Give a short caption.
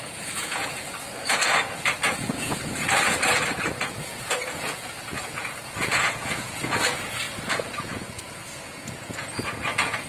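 Hitachi log-grapple excavator's diesel engine running under load, its level rising and falling as the machine works. Scattered knocks and clatter come from logs being moved and stacked.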